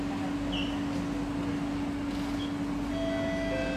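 Singapore MRT electric train running, heard from inside the carriage: a steady low hum over an even rushing noise, with faint high steady tones joining about three seconds in.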